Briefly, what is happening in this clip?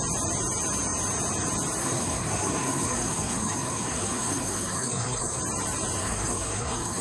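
Steady electrical hum with constant faint high whines from a powered-up Unisign UV 4000 vertical machining centre standing idle, its spindle not turning.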